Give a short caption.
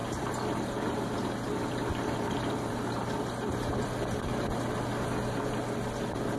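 Reef aquarium running: a steady low hum with water moving and trickling, and a few faint clicks.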